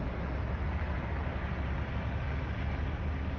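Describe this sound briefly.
Steady low rumble of highway road traffic, with no single passing vehicle standing out.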